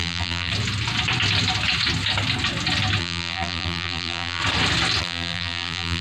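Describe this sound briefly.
Chicken pieces frying in hot oil in a steel wok: steady sizzling with many small crackling pops throughout.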